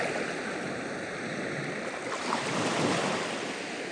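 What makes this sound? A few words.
ocean waves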